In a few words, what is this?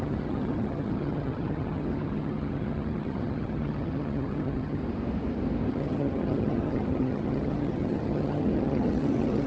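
background rumble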